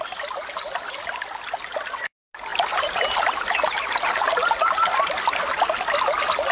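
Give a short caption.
Stream water running over rocks: a dense, steady trickling and splashing.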